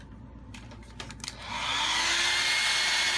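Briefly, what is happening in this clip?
Hot air gun blowing onto a phone's glass back to soften the adhesive.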